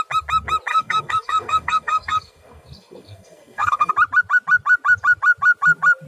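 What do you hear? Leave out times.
Zebra dove calling.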